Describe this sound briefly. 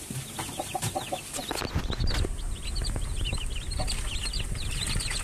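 Young Rhode Island Red chickens clucking and moving about.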